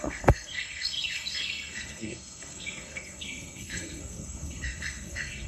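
Woodland bird calling with a run of short chirps, many dropping in pitch, with a sharp knock about half a second in.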